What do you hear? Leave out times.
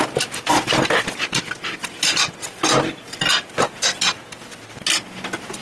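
Irregular clicks, knocks and scraping of hand work in a workshop, coming in dense runs with short lulls.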